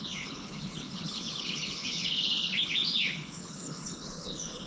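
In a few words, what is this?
bird chicks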